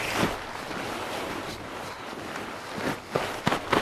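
Sleeping bag's nylon shell rustling as it is pulled and spread out by hand, with a few sharper crinkles and pats near the end.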